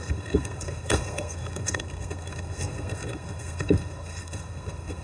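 Wing nuts being tightened by hand on a metal detector's arm-cup bolts: quiet fiddling sounds and three sharp clicks, the loudest about a second in.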